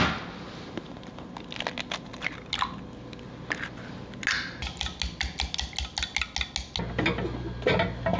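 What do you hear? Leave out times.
Kitchen prep sounds: scattered knocks and taps of a spoon on a stainless steel bowl and of eggs being cracked into a glass measuring jug. Later come two fast runs of even clicks, likely the eggs being beaten and a gas stove's igniter.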